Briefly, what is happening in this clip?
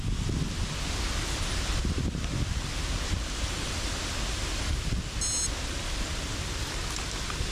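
Wind buffeting the microphone: a loud, steady, rumbling rush of wind noise, heaviest in the low end.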